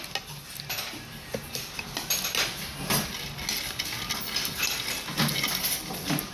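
Metal spoon and chopsticks clinking and scraping against a ceramic plate while eating: irregular, scattered sharp clicks.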